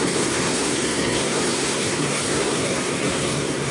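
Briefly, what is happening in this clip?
Water rushing steadily over a mossy stone ledge in a small cascade.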